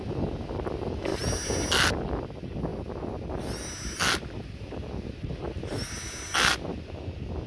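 Cordless power tool with a socket extension driving the ignition coil hold-down bolts, one bolt after another: three short runs about two seconds apart, each a rising motor whine that ends in a brief rattle.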